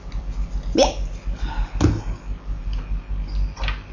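Three short clicks and knocks of small objects being handled, the loudest about a second in, over a low steady hum.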